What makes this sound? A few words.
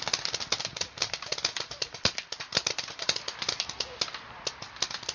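paintball marker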